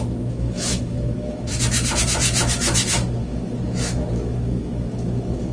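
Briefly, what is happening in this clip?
Plastic squeegee rubbed quickly back and forth over a silk-screen transfer on a board, a faint dry scraping.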